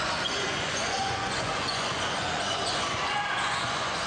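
Basketball game in a gym: a ball bouncing on the court amid the voices of players and spectators, with short high squeaks scattered throughout.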